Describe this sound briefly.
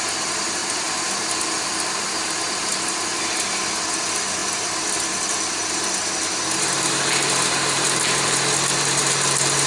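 Knuth Compact 330 CNC inclined-bed lathe turning a metal workpiece.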